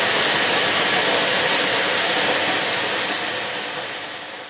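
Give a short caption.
Löyly.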